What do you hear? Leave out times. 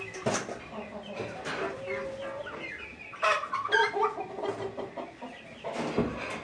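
Several Ayam Cemani chickens clucking and calling over one another.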